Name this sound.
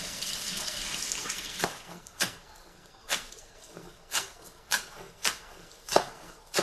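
knife chopping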